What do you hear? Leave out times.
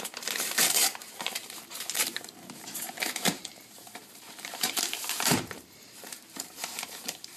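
Gift wrapping paper crinkling and tearing as a dog paws and bites at a wrapped present, in irregular bursts of rustling and ripping with short pauses between.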